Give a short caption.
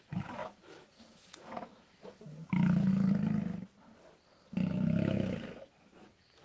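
Lions growling and roaring in an attack on a wounded male lion.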